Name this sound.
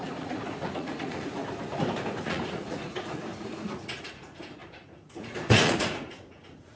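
garage door opener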